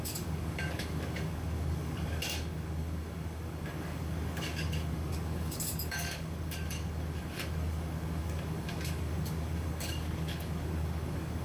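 Automatic-transmission clutch plates, steel and friction discs, clinking against each other and the drum as they are lifted out and handled: a scattering of light metallic clinks over a steady low hum.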